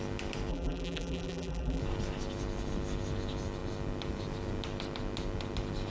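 Chalk writing on a chalkboard: short taps and scratches as the letters are stroked, coming quicker near the end, over a faint steady room hum.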